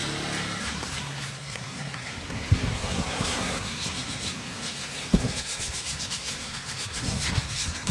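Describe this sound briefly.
Hand carving of a small wooden canoe hull: a chisel.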